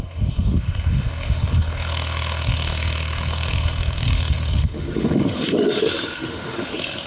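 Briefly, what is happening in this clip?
1941 Caterpillar D2 crawler tractor's four-cylinder diesel engine running steadily while pulling a two-bottom plow.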